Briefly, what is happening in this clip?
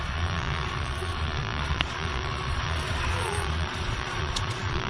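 Small battery-powered handheld fan running with a thin steady hum, its airflow rumbling on the microphone as it blows on a charcoal fire. A few sharp crackles come from the fire.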